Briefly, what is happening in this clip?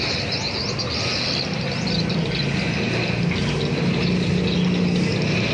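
Small birds chirping and twittering repeatedly in the background.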